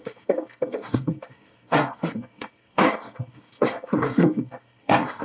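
Sealed cardboard hobby boxes of trading cards being pulled from a shipping case and set down one on another, giving several sharp knocks with cardboard rustling and scraping between them.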